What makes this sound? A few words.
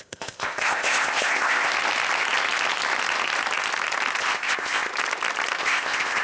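applause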